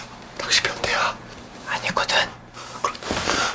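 Hushed whispered talking, breathy and without voiced pitch, in short bursts with pauses between.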